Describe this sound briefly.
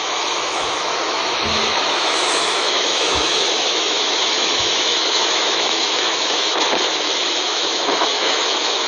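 Typhoon wind and driving rain: a loud, steady rushing noise.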